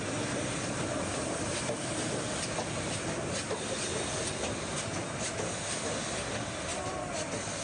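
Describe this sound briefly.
Victorian Railways A2 class 4-6-0 steam locomotive moving slowly.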